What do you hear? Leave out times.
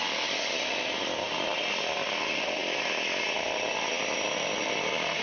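A Cessna 208 Caravan's single turboprop engine runs as the plane taxis close by, with propeller and turbine noise as a steady, high-pitched rush.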